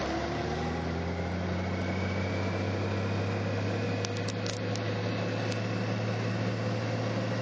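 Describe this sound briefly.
Motor vehicle engine pulling away.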